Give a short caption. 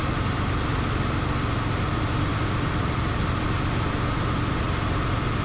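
Helicopter engine and rotor noise, loud and steady, with a strong low hum that does not change.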